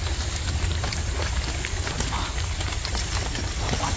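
Scattered small clicks and rustles of leaves and stems as turkey berry plants are handled during picking, over a steady low rumble.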